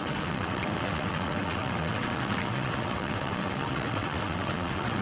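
A 1917 Model T rail car running along railroad track: its four-cylinder engine and its wheels on the rails make a steady, even running noise.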